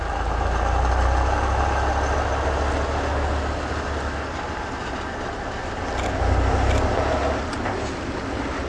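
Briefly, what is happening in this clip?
Tatra dump truck's diesel engine running as the truck drives by, with a deep pulsing throb.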